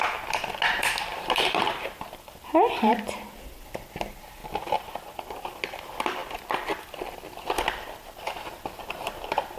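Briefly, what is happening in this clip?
Clear plastic blister packaging crinkling and crackling as a toy figure and its small accessories are worked out of a cardboard box, with scattered sharp clicks and taps.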